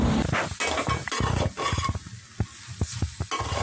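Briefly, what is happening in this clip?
A perforated metal spatula scraping and clinking against a metal pan as pork pieces with dry fermented bamboo shoots are stirred, dry-fried without oil.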